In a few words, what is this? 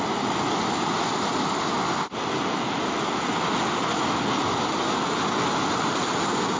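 ocean surf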